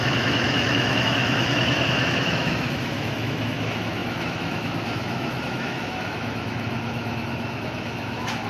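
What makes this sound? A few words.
locomotive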